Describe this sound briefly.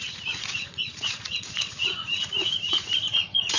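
Hand-operated water pump being worked, its handle and spout giving irregular sharp knocks.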